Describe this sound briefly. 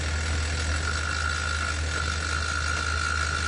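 Skid steer engine running steadily while its hydraulic drill mast bores a 41 mm hole into reinforced concrete, under a broad grinding noise.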